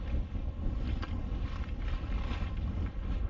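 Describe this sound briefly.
Wind buffeting the microphone of a skier's camera during a run through powder, a steady low rumble, with the hiss of skis through the snow and scattered light crunches.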